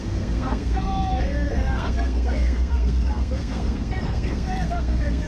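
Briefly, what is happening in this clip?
A sportfishing boat's engines running underway, a steady low rumble.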